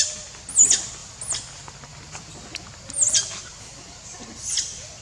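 Young monkey giving short, high-pitched squeaks, each dropping sharply in pitch, about five of them spread across a few seconds.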